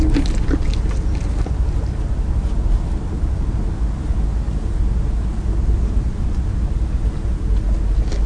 Windermere, Cumbria, UK - Hebridean sheep (rams) horns' clanging on their feeding trough
This is the sound of the black Hebridean sheep rams kept at Rayrigg Hall, eating hay out of their trough and clanging their horns on the metal as they do so. Hebridean sheep are small, hardy, and wild. They are one of the breeds closely related to the primitive, pre-domesticated wild sheep. Originally concentrated on St Kilda, (a Western archipelago 40 sea miles from Scotland's most westerly isles) The Black Hebridean sheep became a favourite park animal amongst the gentry of Cumbria, who favoured them for their hardiness and exotic, multi-horned appearance. Some of the rams appear to have six horns, and they are a beautiful, very dark brown/black colour. Their fleece is characterful and hardy, like the sheep. You can't record them whilst physically being present, as they are deeply suspicious of humans that aren't their shepherd, so to make this recording I buried my recorder in their hay.
10 August 2012